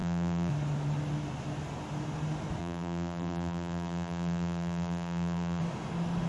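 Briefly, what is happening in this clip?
Jet airliner engines heard through terminal glass.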